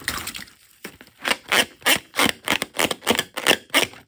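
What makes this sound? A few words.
slime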